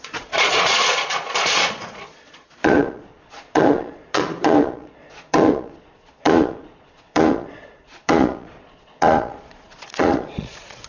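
Heavy wooden post being knocked into place at its foot: first about two seconds of wood scraping against wood, then about a dozen sharp blows on the timber, roughly one a second.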